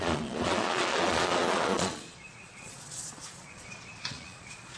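A plastic vault drawer sliding into its cabinet with a steady rushing scrape for about a second and a half, ending in one sharp knock as it shuts home. A few light knocks follow.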